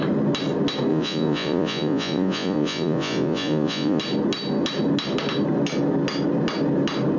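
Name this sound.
hammer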